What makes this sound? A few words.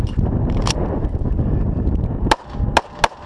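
pistol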